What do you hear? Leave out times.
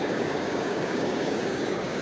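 Steady rush of river water tumbling over a shallow rocky riffle.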